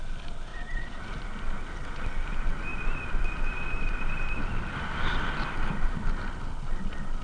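Riding an electric trike along an asphalt path: wind buffeting the microphone over tyre noise, with faint thin whines above.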